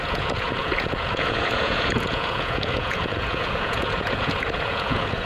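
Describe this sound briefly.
Underwater ambience from a camera submerged on a shallow reef: a steady rushing hiss of water, scattered with many faint clicks and crackles.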